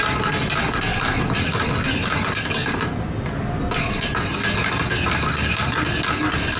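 Metal spoon stirring dry yeast and sugar into warm water in a steel bowl, clinking and scraping against the bowl's sides, with a short pause about halfway.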